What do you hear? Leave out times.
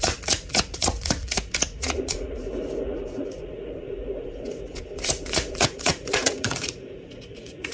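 A deck of cards being shuffled by hand.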